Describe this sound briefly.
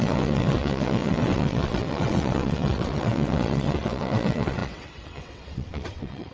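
A five-car JR Shikoku 8000 series electric limited express passing close by.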